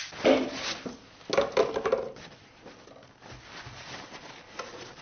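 Hands handling a gutted bluefish in a glass baking dish: a few quick scraping, rustling strokes in the first two seconds, then softer rustling.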